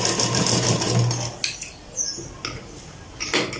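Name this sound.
sewing machine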